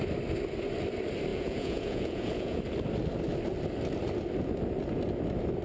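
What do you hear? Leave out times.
Unpowered drift trike rolling fast downhill on asphalt: a loud, steady rumble of wind on the rider's camera microphone mixed with the trike's hard rear wheel sleeves running on the road.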